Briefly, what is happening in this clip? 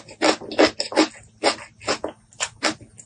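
Close-miked wet eating sounds: sticky chewing and lip-smacking, plus squelching fingers, as sauce-soaked rice and food are eaten by hand.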